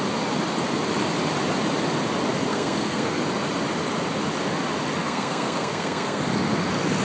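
Ocean surf breaking along the shore, heard as a steady, even wash of noise.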